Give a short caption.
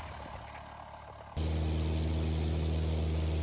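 Single-engine Cessna's piston engine and propeller, heard inside the cabin.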